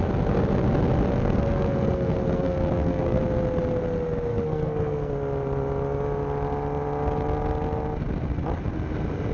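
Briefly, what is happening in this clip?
Kawasaki ZX-10R's inline-four engine revving hard under acceleration, its pitch climbing, beneath a heavy rush of wind on the onboard microphone.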